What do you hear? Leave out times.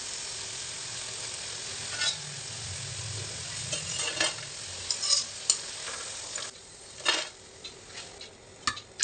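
Pakoras deep-frying in hot oil in a metal kadhai: a steady sizzling hiss, with scattered clinks and scrapes of a utensil against the pan.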